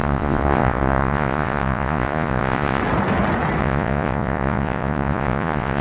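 Steady wind rush buffeting the microphone of a moving motorcycle, with low engine and road rumble underneath.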